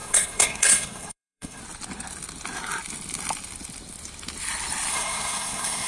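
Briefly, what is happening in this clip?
Food sizzling as it fries in a pan.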